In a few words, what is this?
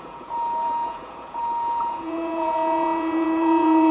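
train horn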